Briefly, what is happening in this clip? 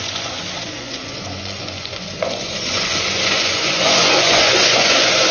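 Chopped vegetables frying in hot ghee in an aluminium pot, sizzling while a wooden spatula stirs and scrapes them.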